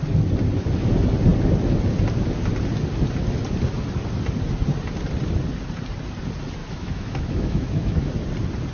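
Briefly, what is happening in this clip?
Steady rain.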